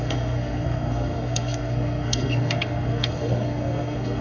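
Metal spatula clinking and scraping on a hibachi's steel griddle: a handful of short sharp clicks over a steady low mechanical hum.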